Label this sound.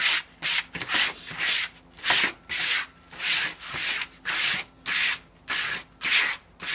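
squeegee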